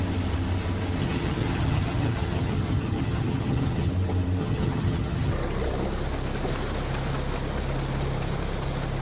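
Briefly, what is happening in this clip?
Amphibious Sherp ATV's diesel engine running steadily under load as the vehicle swims across a river.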